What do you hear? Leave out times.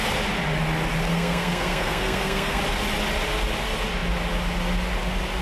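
BMW 325d's 3.0-litre straight-six diesel, fitted with a custom de-catted stainless twin-exit exhaust, pulling hard through a road tunnel, heard from inside the car.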